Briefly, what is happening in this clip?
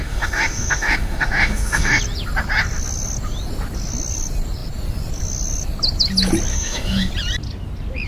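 Chirping and trilling calls of small animals.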